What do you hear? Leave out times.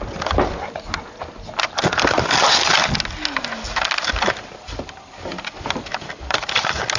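Handling noise from a handheld video camera being carried about.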